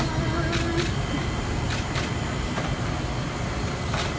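Steady low rumble of a commercial kitchen, with scattered light clicks and clinks of tongs and a brush against a metal sheet pan as fried chicken wings are glazed.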